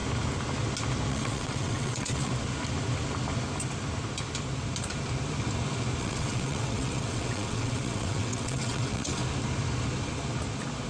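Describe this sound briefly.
Metal tongs clinking against a stainless-steel pot about half a dozen times as the contents are turned, over a steady low rumble.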